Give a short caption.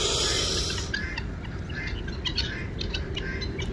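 Birds chirping in short, irregular calls over a low rumble.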